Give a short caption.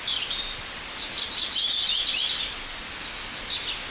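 Several songbirds singing at once: a busy chorus of high chirps, short whistles and fast trills, overlapping without pause, over a faint steady hiss.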